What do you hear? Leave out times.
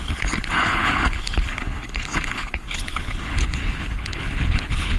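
Crampon points and an ice axe scraping, clicking and crunching on rock and snow as a climber scrambles up a winter ridge, with wind rumbling on the microphone.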